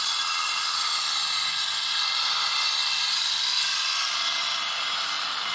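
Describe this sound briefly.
Electric angle grinder with a cutting disc biting into a stone boulder: a continuous high whine whose pitch and loudness shift as the disc bears into the stone.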